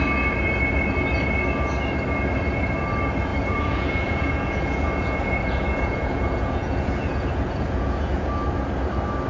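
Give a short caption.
Steady low rumble of a large railroad yard.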